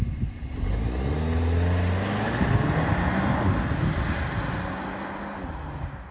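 Cupra Formentor engine and exhaust in Cupra drive mode, accelerating hard away from a standstill, the revs climbing and dropping back at a couple of gear changes, then fading as the car drives off.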